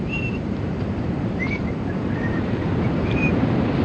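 Surf washing on a beach with wind, steady and growing a little louder toward the end. A bird gives short high chirps about once a second.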